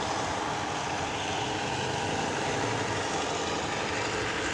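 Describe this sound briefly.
Diesel train running through the station, a steady rumble and rolling noise.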